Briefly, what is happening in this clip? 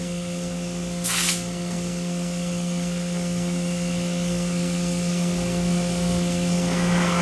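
CNC milling machine cutting the radius face of a putter under coolant spray: a steady machine whine and hum with a hiss of coolant.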